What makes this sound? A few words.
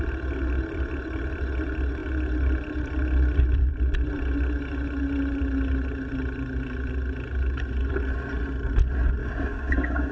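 mountain bike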